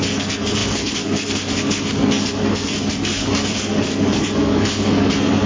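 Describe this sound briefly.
Green pepper vision-sorting line running: conveyor belts and their geared electric motors give a steady hum under a continuous fine rattle and clatter.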